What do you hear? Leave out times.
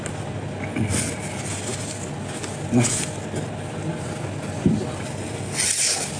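Tableware being handled.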